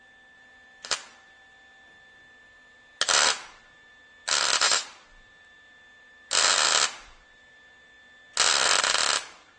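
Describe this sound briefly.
Welder laying tack welds to join a fender skirt mounting bracket to the car's steel round rod. There are six bursts of arc: two very short ones.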